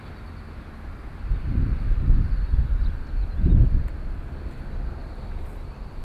Below the freeway lanes, Traffic Sound
Sony PCM D50+ Soundman OKM II